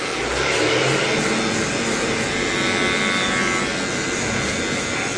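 Wahl electric hair clipper running steadily, its blades cutting close-cropped hair in a fade at the back and sides of the head.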